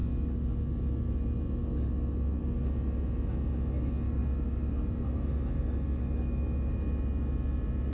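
Airliner cabin noise in flight: a steady, loud low drone of the jet engines and airflow, with faint steady hums above it.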